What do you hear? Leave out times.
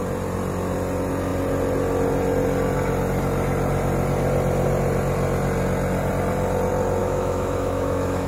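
Ozonia CFV-1 ozone generator running with a steady machine hum made of several constant tones.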